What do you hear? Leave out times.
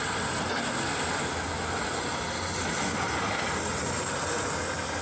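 Diesel engine and hydraulics of a Cat tracked processor running steadily while its Southstar head swings and sets logs on a log truck, with a few faint knocks.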